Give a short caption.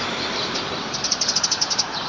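Small wild birds chirping and calling over and over, high-pitched, over a steady outdoor background.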